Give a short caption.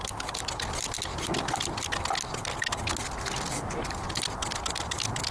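A ratchet clicking in runs as the main bearing cap bolts of a 1.9 L VW ALH diesel block are run down ahead of torquing. A quick series of sharp clicks comes first.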